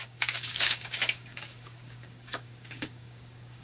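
Foil Pokémon booster pack wrapper crinkling and tearing open in a quick flurry of crackles during the first second and a half, then a few faint clicks of the cards being slid out and handled.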